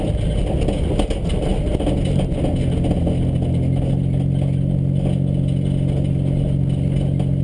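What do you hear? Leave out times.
A vehicle's engine and running noise heard from inside the cabin while driving slowly over a dirt and grass track. The engine note shifts up and down several times as the speed changes, with some light rattling.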